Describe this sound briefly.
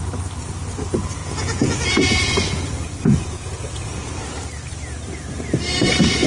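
Two-week-old miniature goat kids bleating.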